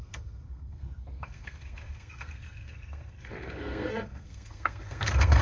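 Hydraulic floor jack being let down under an SUV's front end: a few light clicks and a short hiss as the release valve is opened, then a louder rushing noise with a low rumble about four and a half seconds in as the jack drops and the vehicle settles.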